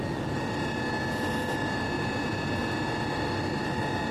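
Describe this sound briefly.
Electric commuter train pulling into the station: a falling motor whine.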